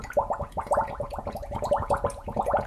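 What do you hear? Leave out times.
Several glass bottles filling with water in a sink, making a rapid, continuous bubbling with many quick clicks.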